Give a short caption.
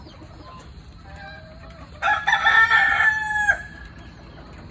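Chickens in a coop: a rooster crowing.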